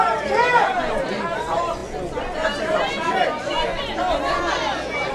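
Voices of cageside spectators and corners calling out during a fight, in a large room with crowd chatter.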